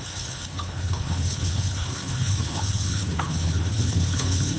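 Chopped onions with ginger-garlic paste frying in oil in a nonstick pan while being stirred with a spatula: a low scraping, sizzling rustle that grows louder after about a second, with a few light ticks of the spatula against the pan.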